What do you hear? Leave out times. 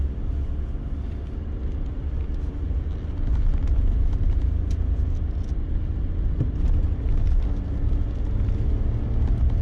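Car engine and tyre rumble heard from inside the cabin while driving a narrow mountain road.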